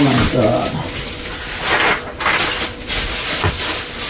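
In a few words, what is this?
packaging handling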